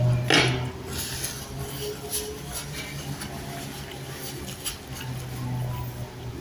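A metal spoon clinks once, sharply, against the dish a little under half a second in, with a brief ring. Fainter small tableware and eating sounds follow over a low steady hum.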